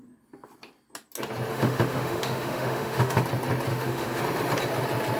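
Domestic sewing machine: a few soft clicks, then the machine starts about a second in and runs steadily at a fast stitch.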